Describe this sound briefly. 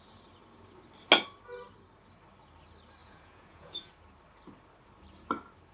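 A fork clinking against a plate a few times with quiet between.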